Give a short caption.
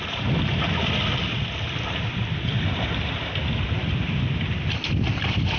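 Wind buffeting the microphone over lapping shallow seawater.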